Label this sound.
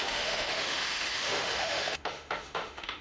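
cordless drill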